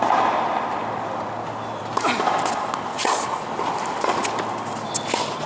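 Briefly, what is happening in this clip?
Tennis ball being struck by rackets and bouncing on a hard court during a doubles rally.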